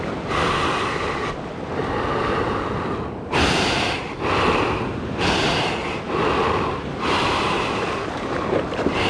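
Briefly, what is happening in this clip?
A surfer paddling a surfboard through whitewater.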